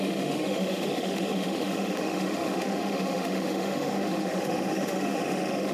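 A steady mechanical hum with a fixed low tone, like a small electric motor running.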